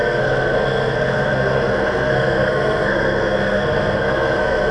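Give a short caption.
Cessna 172's piston engine and propeller running steadily in cruise flight, heard inside the cabin as an even drone.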